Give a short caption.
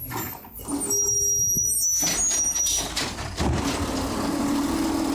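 Mack LE refuse truck pulling up to the curb, its brakes squealing high and thin with air-brake noise as it stops.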